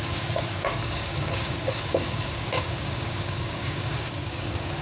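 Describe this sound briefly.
Minced meat sizzling as it fries in a frying pan, with the steady hiss of the frying broken by irregular clicks and scrapes of utensils stirring against the pan.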